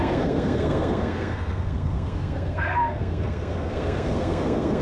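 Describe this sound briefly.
Wind buffeting the microphone over surf washing onto the beach, a steady rushing noise.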